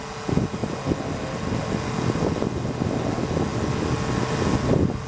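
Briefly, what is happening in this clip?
Electric fluid-extraction pump running, drawing CVT fluid out of the transmission through a hose: a steady whine with an uneven, rough rattle underneath.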